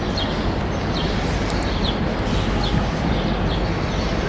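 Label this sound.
footsteps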